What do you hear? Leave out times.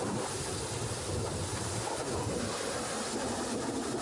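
Pressure-washer lance spraying a truck's wheels and bodywork: a continuous hiss of spray splattering off metal and tyres.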